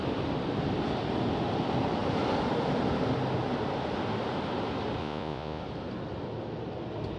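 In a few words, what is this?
surf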